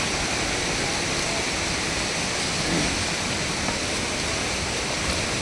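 Steady, even rush of water from a waterfall, with no breaks.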